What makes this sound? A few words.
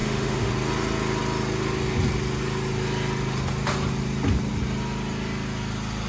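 lawn mower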